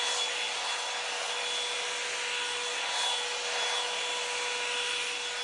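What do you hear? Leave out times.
Revlon 2-in-1 hot-air brush dryer running steadily: rushing air over a steady motor whine as it is drawn through wet hair.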